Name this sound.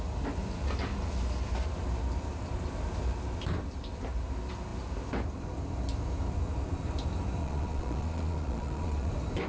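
skewers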